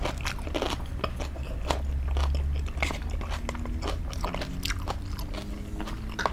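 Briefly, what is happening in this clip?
Close-up chewing and biting of food, with frequent short, crisp crunches and wet mouth clicks, over a low steady hum.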